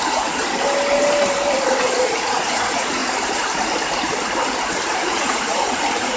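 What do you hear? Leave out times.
Steady rush of the Majaceite river's water flowing over rocks.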